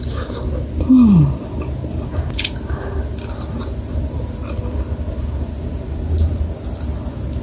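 A person biting and chewing a piece of fish cake pulled off a bamboo skewer, with small wet clicks of the mouth. About half a second in, a short hum from the voice falls in pitch. Near the end there is a breathy rush.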